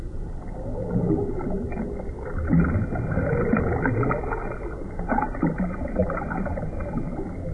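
Water sloshing and splashing in a plastic kiddie pool as a husky puppy paws at it, slowed down so it sounds low and dull, with two sharper splashes about two and a half and three and a half seconds in.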